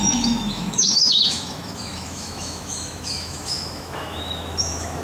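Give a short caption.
Small songbirds chirping and singing in short, intermittent bouts of high notes and trills, over a faint steady background hum.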